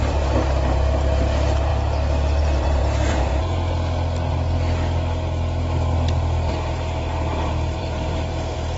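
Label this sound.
outdoor ambience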